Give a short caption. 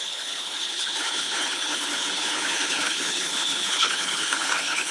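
Festool CXS compact 12-volt cordless drill driver boring into wood with a 1-inch spade bit, the motor whining under load with its pitch wavering as the bit bites.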